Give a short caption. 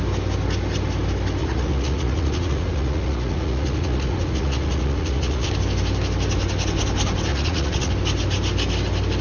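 Bristle paintbrush stroking and scrubbing acrylic paint onto canvas.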